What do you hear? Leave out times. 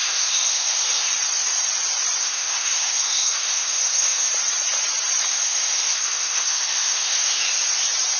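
Forest insects chirring.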